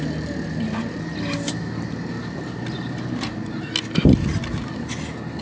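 Small clicks and rustling of wires and crimped connectors being handled and pushed together in a motorcycle headlight housing, with a dull thump about four seconds in, over a steady background hum.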